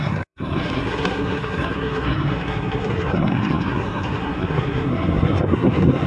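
Motorcycle engine running steadily while riding, with wind rushing over the microphone. The sound cuts out completely for a moment about half a second in.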